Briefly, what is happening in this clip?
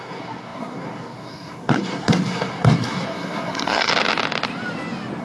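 Aerial firework shells bursting: a string of sharp booms, each trailing off.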